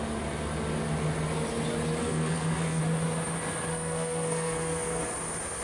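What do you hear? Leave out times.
Chiltern Railways Class 168 Clubman diesel multiple unit running past along the platform and away.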